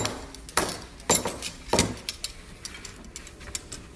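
Silverware and tableware knocking and clinking on a wooden dining table as places are set: four sharp strikes in the first two seconds, then lighter taps.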